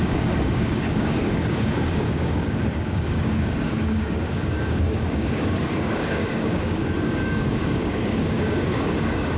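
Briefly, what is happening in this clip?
Double-stack intermodal container train rolling past: loud, steady noise of steel wheels on rail and the well cars rattling, even throughout.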